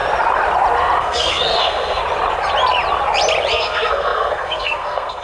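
Tropical nature ambience: many birds chirping and calling over a dense chorus of frogs, slowly fading out.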